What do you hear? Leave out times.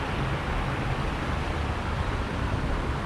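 Wind rumbling on the microphone over a steady rush of splashing fountain water and passing street traffic.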